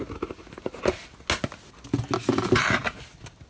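Clear plastic cups and tubs being handled: a string of light clicks and knocks, one sharp click a little under one and a half seconds in, then a rustle of plastic.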